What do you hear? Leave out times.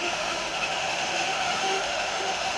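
Cordless drill spinning a carbide burr on a long extension shaft inside steel square tubing, the burr grinding away the internal weld seam.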